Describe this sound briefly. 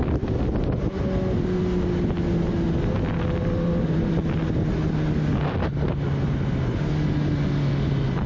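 Kawasaki Ninja ZX-10R's inline-four engine heard from the rider's seat as the bike slows.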